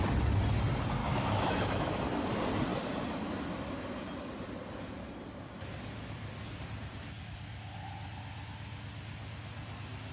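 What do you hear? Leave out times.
Double-stack intermodal freight cars rolling past close by, steel wheels clattering and rumbling over the rail joints with some wheel squeal.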